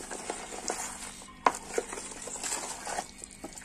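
A bare hand mixing chopped raw mango pieces with spice masala in a plastic tub: an irregular run of soft clicks and rustles as the coated pieces are turned over, with a couple of sharper knocks near the middle.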